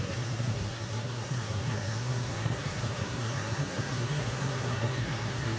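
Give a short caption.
Steady rush of airflow around the canopy and airframe of a Pilatus B4 all-metal glider in flight.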